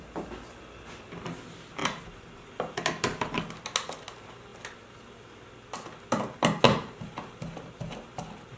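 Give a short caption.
Hollow plastic knocks, scrapes and clicks, coming in irregular clusters with pauses, as 3D-printed ABS parts are pushed into place on a molded plastic blast cabinet and screws are put in by hand.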